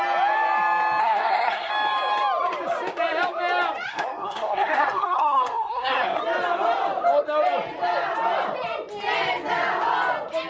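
A small group of people shouting and cheering together: several voices hold one long yell for about three seconds, then break into overlapping excited shouts.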